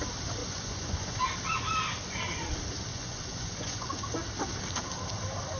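Chickens clucking in a coop, with one louder, higher call broken into several short pieces about a second in.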